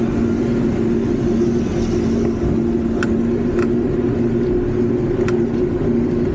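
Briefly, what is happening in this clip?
Steady road and traffic noise heard from a moving bicycle.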